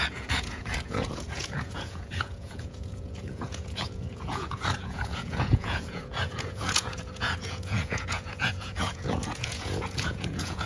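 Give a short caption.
French Bulldogs, puppies and an adult, making dog noises while they play-wrestle, with many short scuffles and clicks of paws on concrete and the plastic pen.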